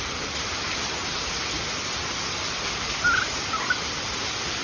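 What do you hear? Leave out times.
Steady rain falling on the garden and a tiled veranda, an even hiss throughout.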